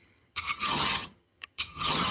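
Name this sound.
file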